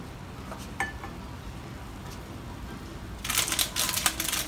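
A wooden spatula knocks once against the frying pan about a second in. Near the end comes about a second and a half of loud crinkling and crackling, the loudest sound here.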